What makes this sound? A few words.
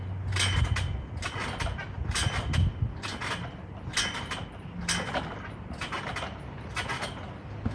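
trampoline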